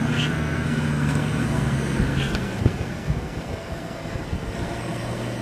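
Vehicle engine idling with a steady low hum that fades out about halfway through and comes back a little lower near the end. Two short high chirps and a single sharp knock sound over it.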